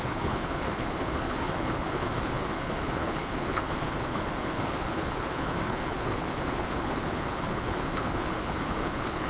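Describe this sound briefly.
Steady, even background hiss with a faint high whine: the recording's noise floor, with nothing else happening.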